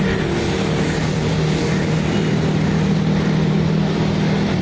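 An engine running steadily close by, a low even hum over street noise, which drops away just before the end.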